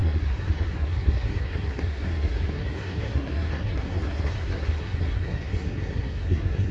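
Freight train cars rolling past close by: a steady, heavy low rumble of steel wheels on the rails.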